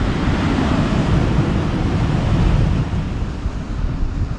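Wind buffeting the microphone over the wash of a choppy sea on the rocks, easing a little in the second half.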